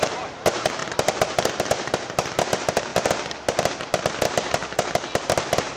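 Fireworks display: aerial shells bursting in a rapid, unbroken string of sharp bangs and crackles, several a second.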